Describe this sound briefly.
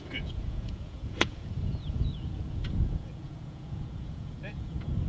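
Golf cart riding across the course.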